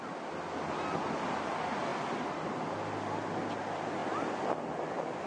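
Ocean surf washing onto a sandy beach, a steady rush of noise, with wind buffeting the microphone.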